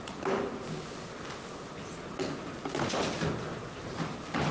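A few short knocks and clunks, the loudest about half a second in and the rest spread through the second half.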